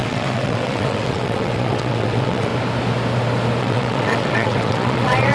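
Storm wind and rain blowing as a steady rush, with a constant low hum underneath. A short squeaky sound comes near the end.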